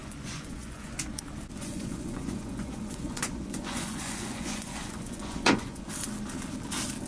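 Open wood fire crackling, with scattered small pops and one louder snap about five and a half seconds in.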